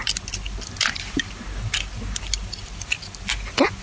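Plastic LEGO bricks clicking and clattering as they are pulled apart and handled: a string of small sharp clicks, with a couple of louder snaps.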